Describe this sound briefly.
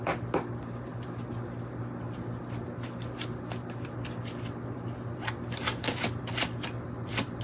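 A deck of tarot cards being shuffled by hand.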